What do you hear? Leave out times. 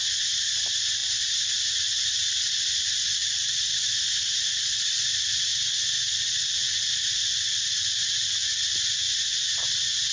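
Steady, shrill insect chorus, continuous and unchanging in level.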